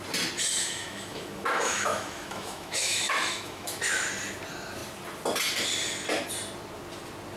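Soldering new capacitors onto a circuit board: about five sharp metallic clicks and taps of the iron and solder on the board, each followed by a short hiss.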